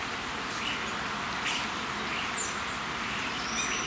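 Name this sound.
bird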